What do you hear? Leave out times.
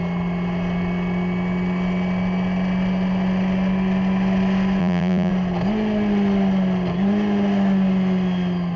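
Onboard sound of a Skip Barber race car's 2.0-litre SOHC four-cylinder engine running hard under racing load.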